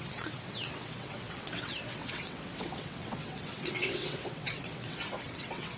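Close-up eating sounds of rice and fish curry eaten by hand: irregular wet smacks and clicks of chewing and fingers working the rice, with light jingles from bangles.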